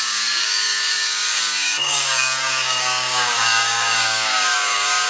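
Ridgid angle grinder running steadily, its disc grinding through the welds of a steel factory bracket with a continuous whine. Its pitch drops slightly about one and a half seconds in.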